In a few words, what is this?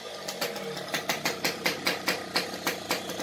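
motorcycle engine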